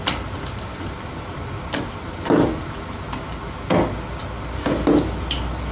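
Wet squelches and soft slaps of raw beef lip pieces being pressed and arranged by hand on oiled parchment paper, several short ones, the loudest a little after two seconds in.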